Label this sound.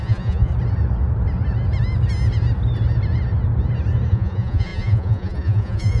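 gull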